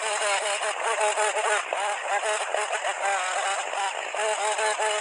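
Chainsaw cutting into a wooden log, its sound sped up with the time-lapse so the engine note wavers rapidly up and down.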